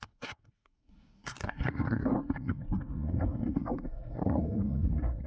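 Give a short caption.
Camera dipped under the sea surface: a few light clicks.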